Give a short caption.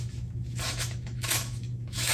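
Folding knife blade slicing into a sheet of paper, a long run of short crisp scraping and tearing strokes.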